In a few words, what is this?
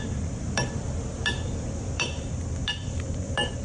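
hammer and chisel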